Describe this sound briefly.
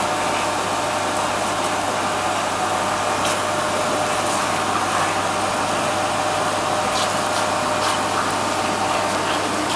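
Whirlpool bathtub's jets running: a steady motor hum with the water churning and bubbling.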